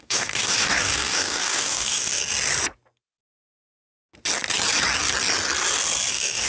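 Paper being torn: two long, crackly rips of about two and a half seconds each, separated by about a second and a half of silence.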